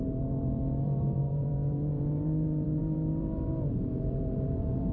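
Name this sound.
car engine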